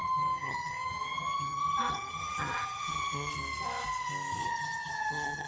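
Fire truck siren wailing. Its pitch rises slightly about a second in, then falls slowly through the rest.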